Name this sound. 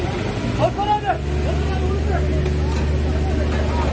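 diesel engine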